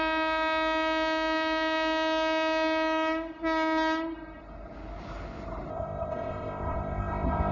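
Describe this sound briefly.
Electric locomotive horn: a short toot.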